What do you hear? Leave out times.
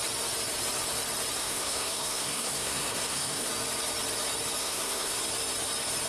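A steady high-pitched whine over an even hiss, with several unchanging tones layered in it, like a machine running at constant speed.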